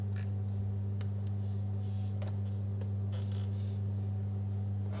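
A steady low hum with a few faint clicks, and no voice.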